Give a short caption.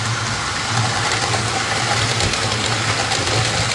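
OO gauge model trains running on the layout: the steady hum of the small electric motors with wheels rolling along the track and faint clicking.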